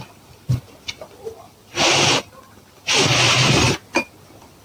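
A blood pressure monitor's packaging being opened by hand: two short rustling bursts, the second longer, with a few light clicks and taps around them.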